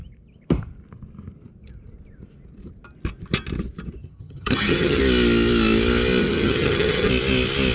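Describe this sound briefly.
DeWalt cordless circular saw cutting into a shingled roof in three runs.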